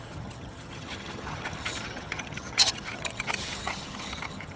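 Scattered light crackles and clicks from cats crunching dry kibble and stepping on dry fallen leaves, with a sharper crackle about two and a half seconds in.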